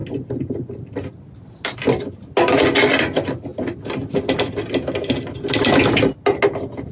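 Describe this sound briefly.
Irregular bursts of clicking and rattling from tools and metal parts as a scrap microwave oven is taken apart, with short quieter gaps between them.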